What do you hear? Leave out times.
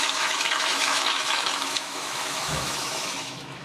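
Zurn commercial toilet flushing.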